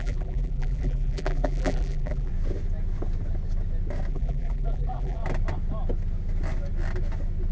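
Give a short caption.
Mazda MX-5 NB 1.8's four-cylinder engine idling steadily, heard from inside the cabin, with a few scattered clicks and rustles.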